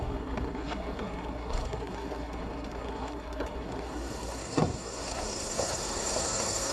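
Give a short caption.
Motorcycle engine heard from a camera mounted on the bike.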